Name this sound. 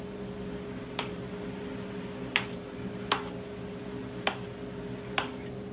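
click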